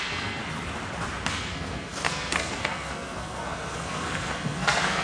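Ice hockey play: hockey sticks and puck clacking, the sharpest and loudest crack right at the start, with a few lighter knocks after, and skate blades scraping the ice with a longer scrape about four and a half seconds in.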